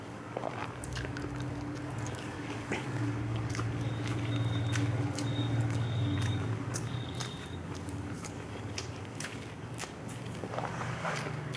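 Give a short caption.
Close-miked eating: chewing and wet mouth smacks and clicks, with a hand squishing rice on a steel plate.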